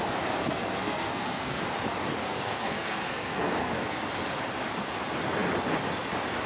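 Double-stack container freight train rolling past close by: a steady rush of wheel and rail noise with a few sharp clicks from the wheels.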